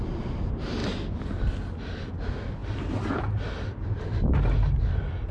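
A climber breathing hard in repeated breathy gusts while going up steel stairs, with one loud thump just under four and a half seconds in.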